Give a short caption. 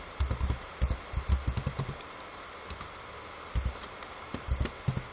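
Computer keyboard typing in irregular bursts of keystrokes with short pauses between them. Each keystroke is a dull, low tap.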